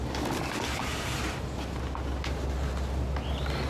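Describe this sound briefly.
Cardboard shipping box being handled and its flaps opened.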